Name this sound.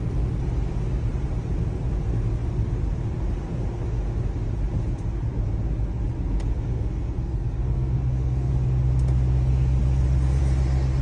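car engine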